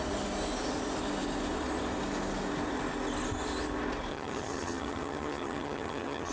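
Truck-mounted hydraulic timber crane working a log, its hydraulics and the truck engine running with a steady whine.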